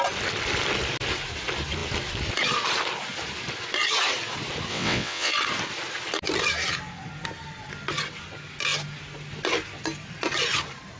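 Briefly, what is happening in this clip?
Pig liver and bell peppers sizzling in a steel wok while a metal spatula stir-fries them, scraping and clanking against the wok about a dozen times at irregular intervals.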